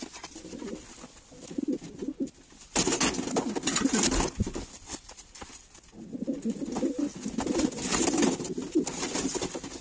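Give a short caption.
Domestic racing pigeons cooing, low repeated coos throughout.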